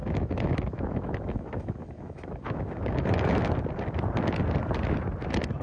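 Strong wind blowing across a phone microphone: loud, gusty buffeting with crackles, swelling to its loudest about halfway through and drowning out any voices.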